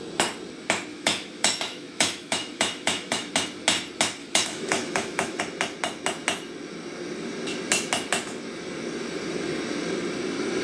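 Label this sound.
hammer on anvil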